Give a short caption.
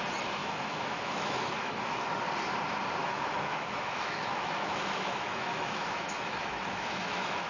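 Steady road noise inside a moving car on a busy highway: engine, tyres and wind blending into an even rush, with now and then a brief hiss from passing traffic.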